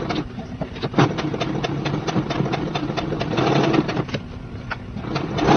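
Electric sewing machine stitching in short runs of rapid even clicks, stopping twice, with one sharper click about a second in. This is back-and-forth stitching at the end of a seam to strengthen it.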